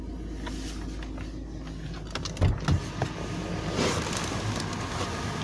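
Steady low hum inside the cabin of a 2015 Toyota 4Runner SR5. Three sharp knocks come about halfway through, followed by a rustling rise.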